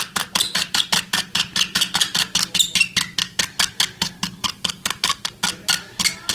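A thin metal needle punching holes in two layers of aluminium foil stretched over a hollowed-out apple: a fast, even run of sharp ticks, about six a second, with a faint steady hum underneath.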